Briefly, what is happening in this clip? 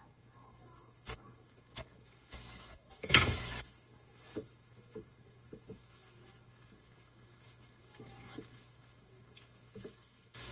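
Hot oil sizzling steadily around dough pastries frying in a pan, with scattered light knocks of wooden spatulas against the pan as the pastries are turned.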